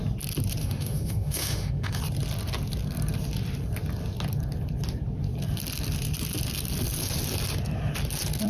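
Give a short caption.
Plastic packaging crinkling and rustling as it is handled, with scattered soft handling noises throughout.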